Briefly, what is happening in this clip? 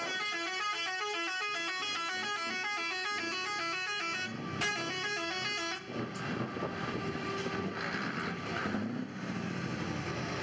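Truck air horns sounding as parade lorries pass: long held chords of several tones.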